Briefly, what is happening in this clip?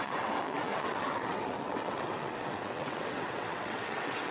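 Essex Terminal 9, an 0-6-0 steam switch engine, working hard as it passes close by.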